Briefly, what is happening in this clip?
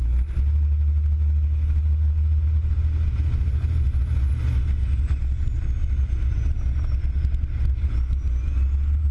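Fire tanker truck's diesel engine running steadily at road speed, a loud low drone mixed with wind on the outside of the cab. Above it a faint siren winds slowly up and down.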